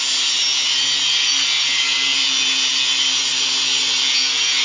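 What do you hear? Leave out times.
Handheld angle grinder grinding into steel: a steady, high, hissing grind of the disc on metal.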